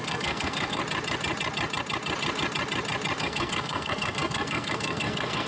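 Fishing boat's engine running loud with a fast, even pulse, cut off suddenly near the end.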